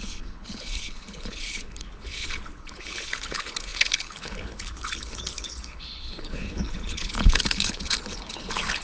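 Creek water trickling and splashing close by, in short irregular spatters. There is a single sharp knock about seven and a half seconds in.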